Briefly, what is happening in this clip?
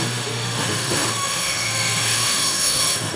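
Train moving through the station: its wheels knock over rail joints and points over a steady low drone.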